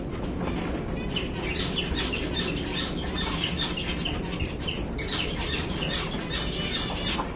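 Caged finches chirping in a quick run of many short, high notes. The notes start about a second in and thin out near the end.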